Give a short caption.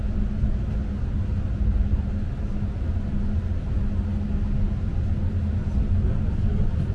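Tram running, heard from inside the car.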